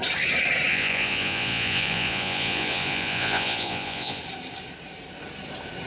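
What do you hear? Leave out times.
Sharp metal clinks of a stainless steel milk pitcher.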